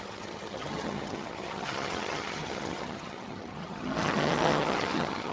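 Waves washing onto a lake shore in slow surges that swell and fade every two to three seconds, the strongest about four seconds in.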